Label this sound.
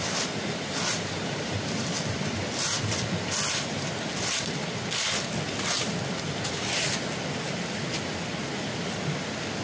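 digging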